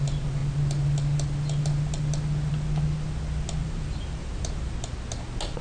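Computer mouse clicking lightly and irregularly, a dozen or so clicks, as the sculpting tool is dragged and the view turned. A low steady hum lies underneath and fades out about three and a half seconds in.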